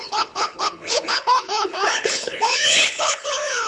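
A man laughing hard and high-pitched: a quick run of 'ha-ha-ha' bursts, about five a second, that stretches into longer, swooping laughs about halfway through.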